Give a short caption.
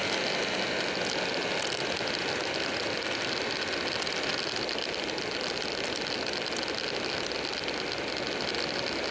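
Buell 1125R motorcycle riding at a steady pace, its 1125 cc V-twin engine running under a steady rush of wind and road noise on the bike-mounted microphone.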